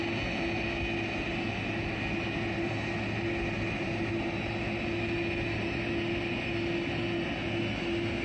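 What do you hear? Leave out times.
Air Force One, a Boeing VC-25A (747-200 type), taxiing slowly with its four General Electric CF6 turbofan engines at low power. The engines make a steady jet whine: a held hum with a higher whistle over a constant rushing roar.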